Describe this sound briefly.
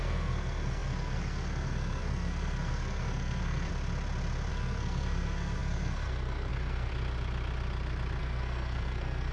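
TYM 574 tractor's diesel engine running steadily.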